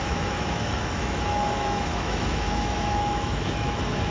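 London Underground Central line tube train (1992 stock) moving alongside the platform: a steady rumble with a thin, steady whine.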